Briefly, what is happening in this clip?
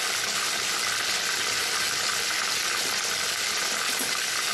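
Katla fish heads frying in hot mustard oil in a kadai: a steady, dense sizzle with fine spattering.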